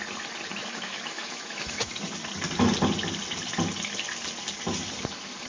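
Thick tomato gravy bubbling and sizzling in a pan, with several soft plops as chicken seekh kebabs are set into it one after another, the loudest about two and a half seconds in.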